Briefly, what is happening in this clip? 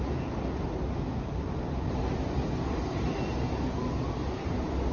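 New York City subway train running through an underground station: a steady, loud rumble of steel wheels on rail.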